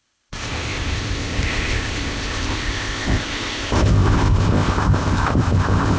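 Silence for about half a second, then the steady low drone of a car driving. About four seconds in it cuts to louder wind buffeting the microphone with road rumble, as from a camera held at a moving car's window on a wet road.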